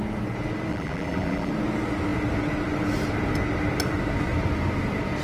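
Steady hum of running kitchen machinery, with a couple of faint clicks of a metal spoon a little past the middle.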